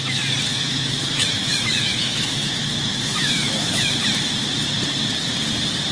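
Steady high-pitched insect drone, with short falling chirps scattered through it.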